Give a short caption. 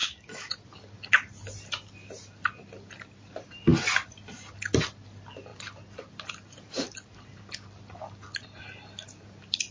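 Close-miked chewing of a mouthful of rice and sautéed bitter melon, with irregular wet mouth clicks and lip smacks. A faint steady low hum sits underneath.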